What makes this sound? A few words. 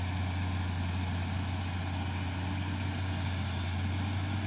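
diesel engine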